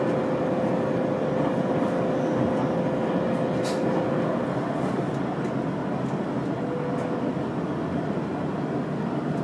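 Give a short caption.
Limited express train running on the Yosan Line, heard from inside the passenger cabin as a steady rumble of wheels on rail.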